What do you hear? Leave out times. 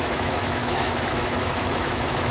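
Picadillo sauce simmering in a pot, bubbling and popping with many small steady pops as the liquid cooks down, over a steady low hum.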